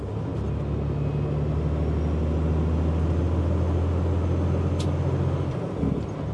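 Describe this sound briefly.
Semi truck's diesel engine droning steadily under way, heard from inside the cab with road noise.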